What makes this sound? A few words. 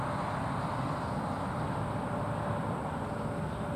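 vehicle engine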